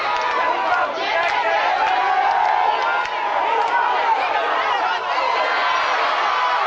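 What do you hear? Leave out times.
Football crowd in the stands: many voices talking and cheering at once.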